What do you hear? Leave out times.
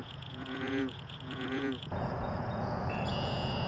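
A frog croaking in a slow series of about eight low calls, evenly spaced.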